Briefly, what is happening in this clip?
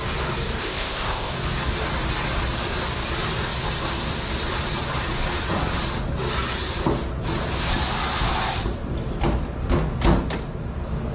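Commercial dish-room washing.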